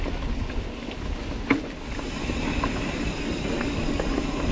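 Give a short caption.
Mountain bike riding over a leaf-covered dirt trail: a continuous rumble and rattle of tyres and bike over the ground.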